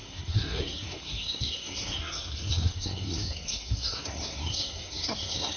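Songbirds singing: quick runs of short, high, repeated chirps, thickening from about one and a half seconds in, over a low rumble.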